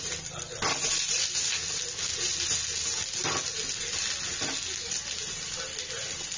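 Ragi rotti sizzling on a hot tawa, a steady hiss, with a flat spatula scraping against the pan a few times as the rotti is turned and pressed.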